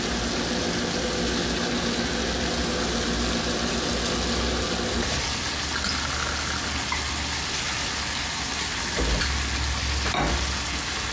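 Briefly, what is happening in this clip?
Smashed small potatoes frying in a cast-iron skillet, a steady soft sizzle.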